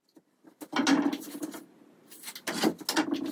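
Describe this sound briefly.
A few scattered clicks and knocks.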